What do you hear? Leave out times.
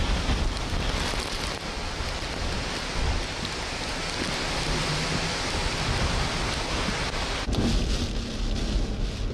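Hurricane rain and wind: a steady, heavy hiss of driving rain with gusts rumbling on the microphone.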